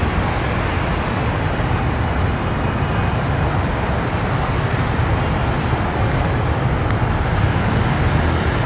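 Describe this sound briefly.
Steady low outdoor background rumble with an even hiss above it, unchanging throughout.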